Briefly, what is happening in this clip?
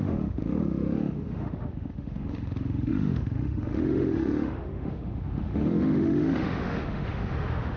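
Motocross dirt bike engine revving up and down as the rider opens and closes the throttle through the track.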